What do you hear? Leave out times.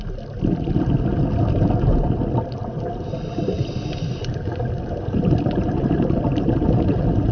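Scuba diver breathing through a regulator, recorded underwater: a short hiss on each inhale.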